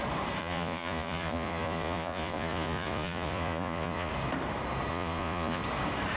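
Fire engine running steadily at a car fire, with the hiss of a hose spraying the burning car and scattered short knocks.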